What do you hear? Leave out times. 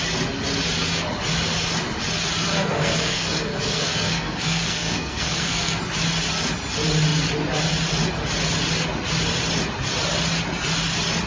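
Flatbed inkjet printer running a print job.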